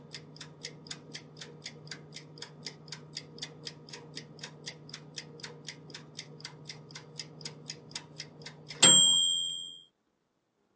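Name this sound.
clock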